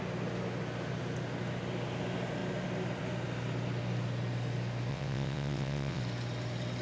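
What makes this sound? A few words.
ship engine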